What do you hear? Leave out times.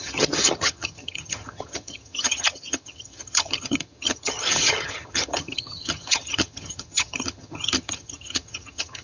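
A person eating kimchi stew with pork and aged kimchi: close chewing and crunching, with irregular sharp clicks throughout.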